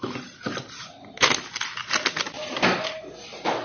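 Irregular small clicks and crinkles of hands sprinkling seasoning from a sachet onto raw fish on a plate, coming thickest from about one and a half seconds in.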